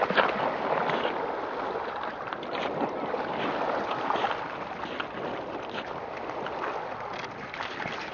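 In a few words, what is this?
dog splashing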